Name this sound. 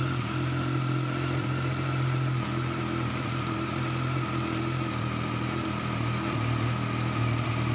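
motorcycle engine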